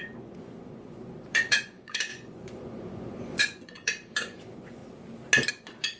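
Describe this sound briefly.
Metal spoon clinking and scraping against a glass jar and glass baking dishes while scooping and spreading tomato sauce: irregular sharp clinks and taps.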